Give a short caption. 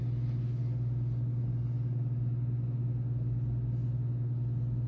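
A steady low hum that does not change, with faint scattered clicks over it.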